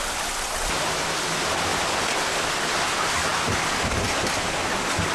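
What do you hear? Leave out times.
Sea rushing past a sailboat under sail, with wind on the microphone.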